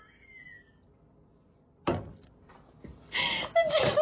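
High-pitched vocal whining from a prank reaction, trailing off within the first second, then a sudden loud burst about two seconds in and loud high shrieks near the end.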